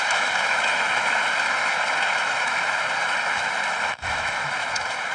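Large audience applauding, a steady even clapping that eases slightly near the end, with an instant's break just before four seconds in.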